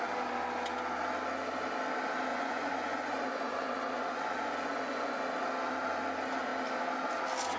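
Case 325 articulated dump truck's diesel engine running at a steady pitch while the truck drives, heard from inside the cab.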